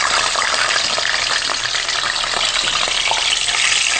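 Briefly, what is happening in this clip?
Pieces of fish going into hot oil in a stainless steel frying pan.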